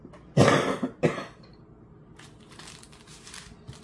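A woman coughing twice, a loud harsh cough then a shorter one, followed by soft rustling of plastic packaging.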